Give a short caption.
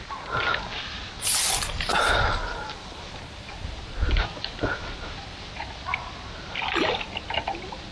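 Water splashing and sloshing in irregular bursts as a hooked carp is brought in and landed.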